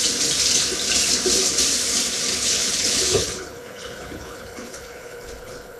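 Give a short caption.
A water tap running into a sink.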